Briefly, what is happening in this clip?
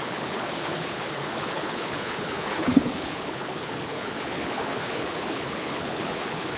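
Mountain stream rushing and cascading over rocks, a steady, even rush of water.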